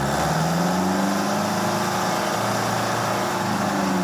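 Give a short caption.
Michigan 175-A wheel loader's diesel engine running hard, its pitch sagging and climbing back several times as the machine digs into the pile and lifts its bucket under load.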